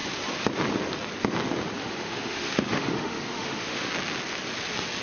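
Fireworks going off: a continuous crackling hiss from low-launched white spark effects, with four sharp bangs at uneven intervals.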